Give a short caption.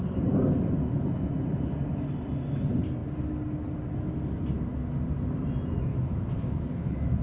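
Tram running along its rails, heard from on board: a steady low rumble of wheels on track with a faint motor hum.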